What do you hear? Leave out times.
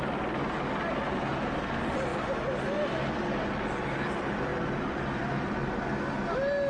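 Steady drone of a helicopter hovering overhead, mixed with vehicle noise.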